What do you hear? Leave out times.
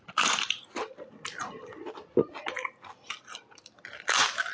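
A person biting and chewing crisp, crunchy food in a string of sharp crunches.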